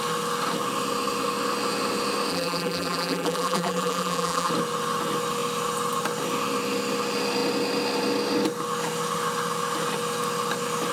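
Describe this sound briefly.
Drill press running and drilling pilot holes through 1/2-inch flat bar with a 1/4-inch bit: a steady motor hum with one held tone under the cutting noise.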